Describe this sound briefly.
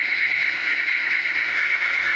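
DCC sound-fitted model steam locomotive playing its steam sound through the on-board speaker.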